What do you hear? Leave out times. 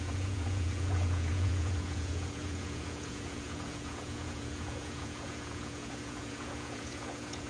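Swimming pool's water jet splashing in a steady hiss over a steady low hum.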